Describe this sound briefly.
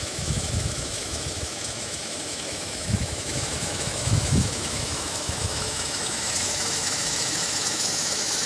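Floodwater rushing along a flooded street, a steady hiss.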